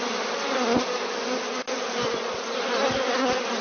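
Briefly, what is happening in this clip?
Honeybee colony buzzing steadily over an opened hive, from bees the keeper calls protective but not angry. About a dozen irregular knocks and bumps from the wooden hive frames being handled break through the hum.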